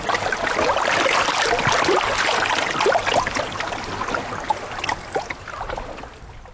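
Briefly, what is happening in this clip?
Swift river water burbling and lapping close around a moving canoe, with a constant patter of small splashes.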